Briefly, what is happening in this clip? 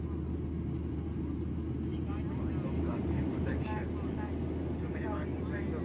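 Steady low drone of a jet airliner's engines and rushing air heard from inside the passenger cabin during the climb after takeoff.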